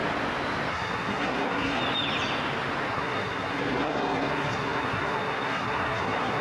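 Steady rush of noise from the large car ferry Suzuran passing close by, swelling slightly about four seconds in, with a few brief high bird chirps around two seconds in.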